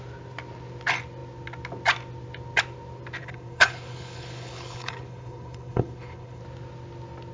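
A match struck several times, sharp scratching clicks, the loudest about three and a half seconds in followed by a short hiss as the match flares. About five and a half seconds in, a single soft low thump as the spilled petrol (hexane) on a tile catches fire.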